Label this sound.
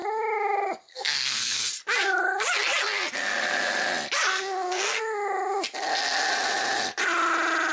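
dog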